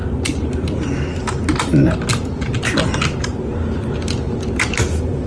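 Computer keyboard typing: single key clicks coming irregularly, a few per second.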